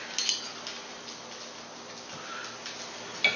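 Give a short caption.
Knife and fork on a plate while cutting into a baked chicken breast.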